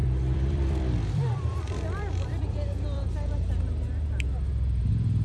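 Side-by-side UTV engine running and revving, its pitch rising and falling, getting louder about four and a half seconds in.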